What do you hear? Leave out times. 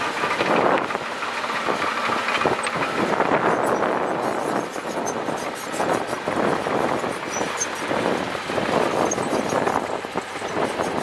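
Komatsu D37P crawler bulldozer's diesel engine running steadily while working, with frequent clanks and rattles from its steel tracks and blade as it pushes dirt.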